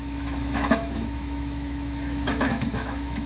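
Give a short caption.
Track machine engine running steadily with a constant hum.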